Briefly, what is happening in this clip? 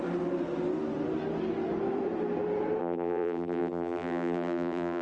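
A field of Lightning Sprints, small winged sprint cars, racing on a dirt speedway.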